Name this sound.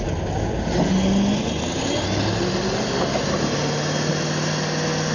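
dump truck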